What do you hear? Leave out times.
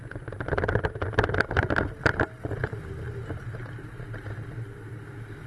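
Older car driving slowly through town streets: its engine runs steadily under road and wind noise, with frequent sharp crackles of wind buffeting the microphone on the outside of the door.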